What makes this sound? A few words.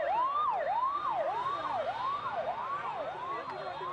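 siren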